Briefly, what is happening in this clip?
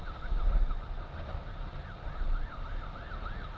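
Wind buffeting and a scooter's engine rumble while riding in traffic, with an emergency siren wailing faintly in the background.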